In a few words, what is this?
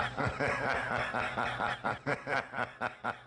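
laughter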